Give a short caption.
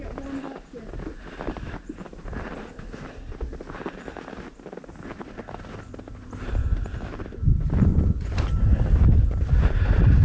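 Footsteps crunching through powdery snow at a steady walking pace.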